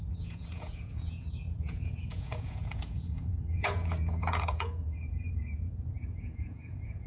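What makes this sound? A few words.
power tool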